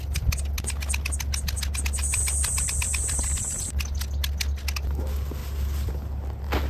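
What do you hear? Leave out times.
Curved topiary hand shears snipping rapidly and repeatedly, the metal blades clicking shut through the leafy twigs of a hedge ball.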